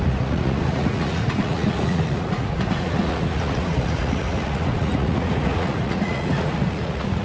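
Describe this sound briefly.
Autorack freight cars rolling past: a steady rumble and clatter of steel wheels on rail.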